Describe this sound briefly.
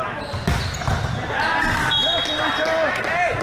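Volleyball gym noise in a large, echoing hall: many players' voices overlapping.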